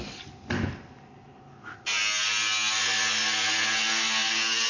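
Two short knocks, then about two seconds in an angle grinder starts cutting metal. It runs loud and steady, a held whine over a harsh grinding hiss.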